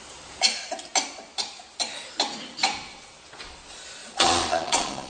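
Footsteps on a wooden stage floor: an uneven run of sharp knocks, about two a second, with a louder, longer rough sound a little over halfway through.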